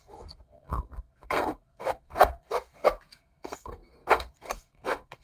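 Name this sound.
spatula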